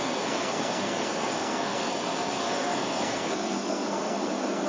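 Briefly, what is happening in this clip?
Jet aircraft turbine running on an airfield ramp: a steady high whine over a broad roar.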